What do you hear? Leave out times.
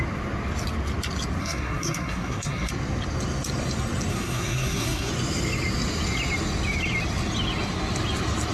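Steady low rumble of distant road traffic.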